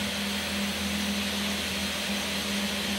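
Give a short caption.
Steady machine hum and whirr with a constant low tone, unchanging in level.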